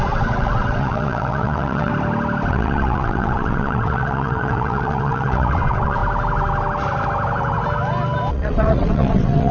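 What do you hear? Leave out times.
Police car siren in a fast yelp, rising sweeps repeating quickly.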